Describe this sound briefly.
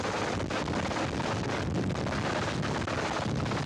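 Wind blowing over the microphone in open country: a steady, unbroken rushing noise with no pitched sound in it.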